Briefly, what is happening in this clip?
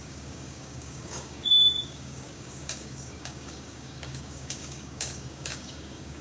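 Close-up eating sounds of ramen noodles.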